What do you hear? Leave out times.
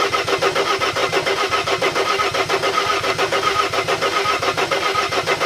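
Dodge Sprinter diesel engine cranking on the starter motor with an even, rapid pulsing and not catching.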